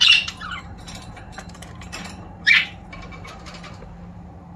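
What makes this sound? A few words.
budgerigar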